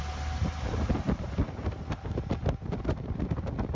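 Open 1925 Reo roadster on the move: the engine's low hum under heavy wind buffeting on the microphone, which turns choppier and gustier about one and a half seconds in.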